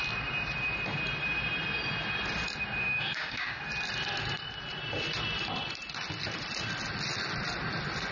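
A box cutter blade scraping along the seal of a small cardboard box, then clear plastic wrap crackling and crinkling as it is peeled off and handled, with the loudest snaps about three seconds in.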